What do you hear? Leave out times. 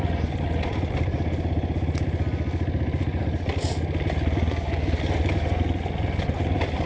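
Honda CRF 230F's single-cylinder four-stroke engine running under way on a dirt trail.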